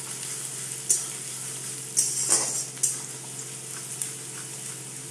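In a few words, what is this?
frying onion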